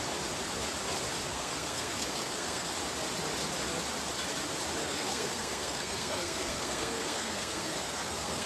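Heavy rain and hail pouring down in a steady, even downpour, with no single impacts standing out.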